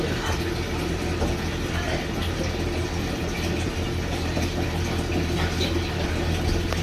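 Steady low hum of a running motor, an even drone with no change in pitch.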